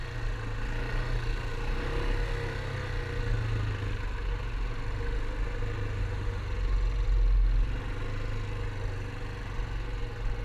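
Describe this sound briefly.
Yamaha ATV engine running steadily as the quad rides along a rough dirt trail, under a heavy low rumble, with a few short knocks and rattles from bumps.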